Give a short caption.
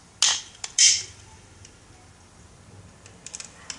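Small plastic clicks and snaps from a Toyota key fob being handled as a coin-cell battery is fitted and the case halves are pressed shut, a dozen or so sharp clicks spread unevenly.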